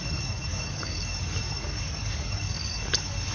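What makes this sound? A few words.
insects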